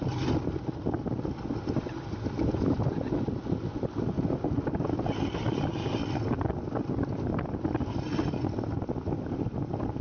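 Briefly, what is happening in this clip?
Royal Enfield Himalayan's 411 cc single-cylinder engine running steadily as the motorcycle rides along a rough dirt track.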